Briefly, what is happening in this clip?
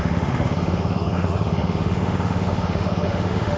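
Small petrol engine running at a steady speed, driving a fish-feed pellet extruder through a belt and pulley.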